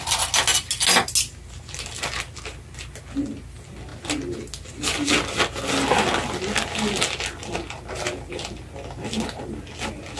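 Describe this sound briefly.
Plastic bag of brown sugar crinkling as it is handled, with intermittent clinks and knocks of a measuring spoon and containers against a mixing bowl.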